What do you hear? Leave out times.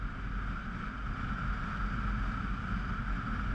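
Onboard sound of a Honda Africa Twin XRV750's V-twin engine running steadily while riding, mixed with steady wind rush over the microphone.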